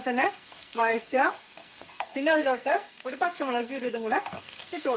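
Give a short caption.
Mustard seeds, dried red chillies, curry leaves and chopped ginger sizzling in hot coconut oil in a pan, stirred with a spatula. A woman's voice talks in short phrases over the sizzle throughout.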